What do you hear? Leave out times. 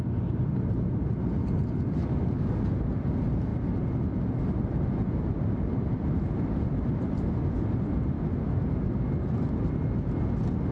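Steady low rumble inside the passenger cabin of an N700-series Shinkansen running at high speed, with a faint steady high whine above it.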